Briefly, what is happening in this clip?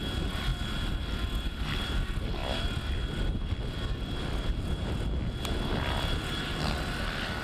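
Large-scale radio-controlled Bell 206 JetRanger model helicopter lifting off and flying, its rotor and drive making a steady high whine over heavy wind buffeting on the microphone.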